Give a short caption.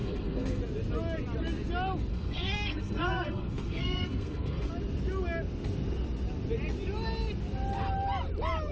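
Steady drone of a small jump plane's engine and propeller heard from inside the cabin during the climb, with indistinct voices raised over it.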